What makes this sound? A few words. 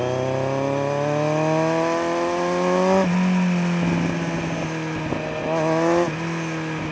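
motorcycle engine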